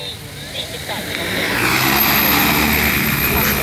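Large multirotor agricultural spraying drone's rotors spinning up for takeoff. The whirring grows louder from about a second in as the drone lifts off, then holds steady.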